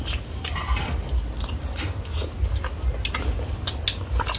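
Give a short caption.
Several people eating bamboo-shoot curry with spoons close to the microphone.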